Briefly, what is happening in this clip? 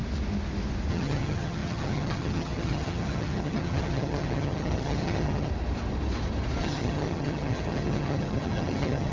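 Freight cars of a CSX train rolling slowly past at close range as the train takes a siding through a turnout: a steady low rumble with wheels clacking over rail joints.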